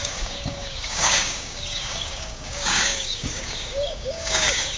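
Hand scythe swishing through tall grass and clover. There are three steady mowing strokes, each a short hiss about a second and a half apart.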